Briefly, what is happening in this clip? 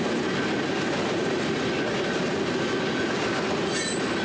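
Tank cars of a CSX freight train rolling past close by: a steady, loud rumble of steel wheels on rail, with wheels clicking over rail joints at irregular intervals and a thin high squeal that comes and goes.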